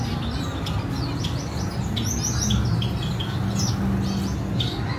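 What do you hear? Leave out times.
Caged red siskins chirping: short, thin, high calls that sweep downward, scattered irregularly throughout, over a steady low hum.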